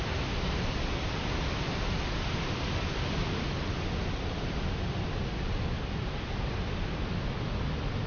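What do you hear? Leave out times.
The steady roar of Niagara Falls: a loud, even rush of falling water.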